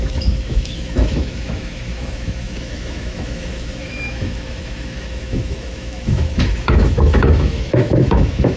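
Floured chunks of raw beef sliding off a plate and dropping softly into an empty metal stockpot, then a quick run of clattering knocks near the end as the pot is handled.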